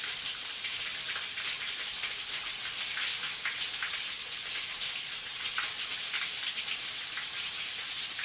water rushing through a street drain after a big storm